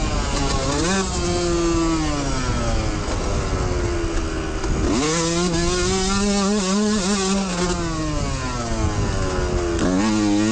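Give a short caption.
2003 Yamaha YZ125's single-cylinder two-stroke engine revving up and falling off again and again as the bike is ridden along a dirt trail.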